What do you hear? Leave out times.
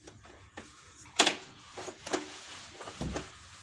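Hard plastic clicks and knocks as the top cover of a Samsung canister vacuum cleaner is pressed and fitted back into place by hand. There are several sharp clicks.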